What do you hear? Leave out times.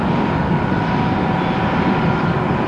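Volvo A25D articulated dump truck driving on the sand, its diesel engine running with a steady drone.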